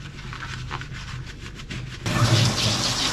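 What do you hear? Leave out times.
A sponge scrubbing a soapy stainless steel sink in short strokes.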